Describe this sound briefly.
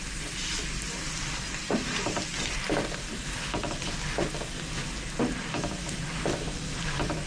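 Food sizzling in hot oil in a pan, with a utensil scraping and knocking against the pan at irregular moments.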